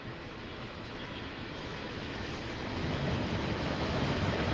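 KiwiRail diesel train approaching, its rumble growing steadily louder.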